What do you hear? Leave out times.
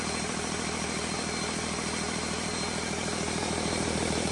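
2012 Cummins ISB 6.7-litre inline-six turbo diesel engine idling steadily.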